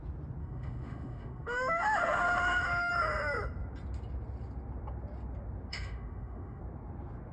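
A rooster crowing once, starting about one and a half seconds in: a single pitched call about two seconds long that rises at the start and drops away at the end.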